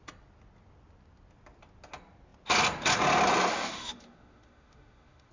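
A cordless power driver runs for about a second and a half, backing out a screw that holds the capacitor in the condensing unit. A few light metal clicks come before it.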